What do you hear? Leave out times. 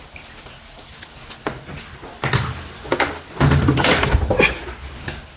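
Scattered knocks and taps.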